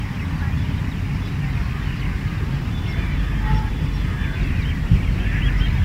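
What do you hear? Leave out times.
Birds chirping and calling, many short overlapping chirps, over a steady low rumble.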